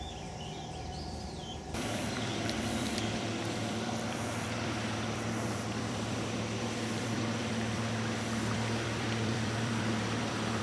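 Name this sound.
bird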